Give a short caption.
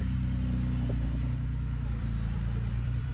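Heavy diesel construction machinery running.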